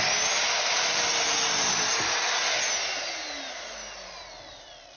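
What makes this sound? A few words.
mitre saw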